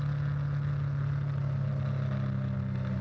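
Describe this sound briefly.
A vehicle engine running steadily and loudly.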